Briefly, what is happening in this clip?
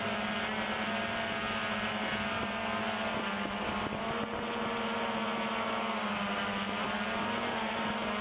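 DJI Phantom quadcopter's motors and propellers, heard from the camera mounted on the drone: a loud, steady buzzing whine in flight.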